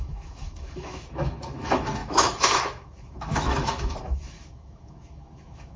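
Kitchen drawer opened and cutlery rattled, in two noisy bursts of about a second each.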